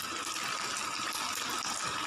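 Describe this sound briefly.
Corn kebabs deep-frying in hot oil.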